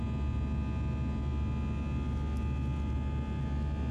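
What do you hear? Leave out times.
Airbus A321 cabin noise heard from a window seat beside the wing-mounted turbofan engine in flight after takeoff: a steady, loud rush of engine and airflow with a low droning hum and several steady whining tones.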